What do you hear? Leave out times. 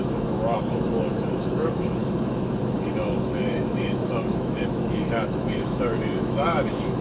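Steady road and engine noise inside a moving car, with an indistinct voice coming and going over it.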